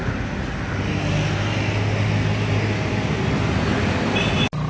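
A motor vehicle engine running steadily with road traffic noise, the sound dropping out for an instant near the end before carrying on.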